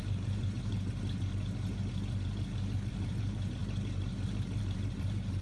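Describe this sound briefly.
Old Ford F100 pickup engine idling steadily through its exhaust at a constant low speed, with no revving.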